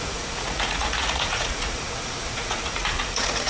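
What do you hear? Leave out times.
Computer keyboard being typed on in quick, irregular keystrokes.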